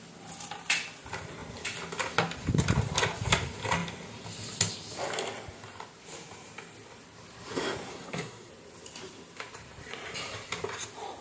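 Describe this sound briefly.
Hands handling a black plastic blender motor base and its power cord.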